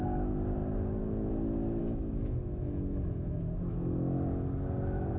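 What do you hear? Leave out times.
Audi RS3's turbocharged five-cylinder engine at full throttle on track, the pitch climbing through the revs.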